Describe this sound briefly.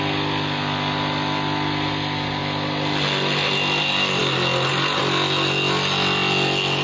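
Small electric forage chopper (chaff cutter) running steadily, its motor and spinning blade rotor giving a constant hum.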